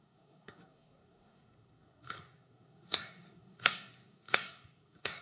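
Chef's knife slicing fresh ginger into thin strips on a wooden cutting board: five cuts, evenly paced about two-thirds of a second apart, each ending in a knock of the blade against the board, after a light tap about a second in.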